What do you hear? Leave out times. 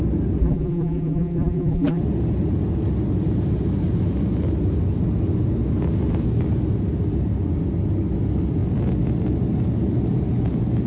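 Steady low rumble of an airliner's jet engines and rushing air, heard inside the passenger cabin as the plane climbs after takeoff.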